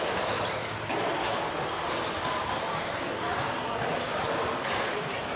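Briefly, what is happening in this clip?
A pack of 1/10-scale electric stadium trucks racing on an indoor dirt track: brushless motors whining and tyres churning dirt in a continuous mix.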